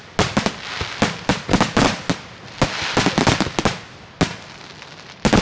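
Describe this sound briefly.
Aerial firework shells bursting in quick, irregular succession, with sharp bangs following one another closely.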